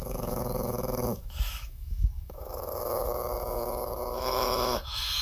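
A chihuahua growling in three long, rough bouts with short breaks between them.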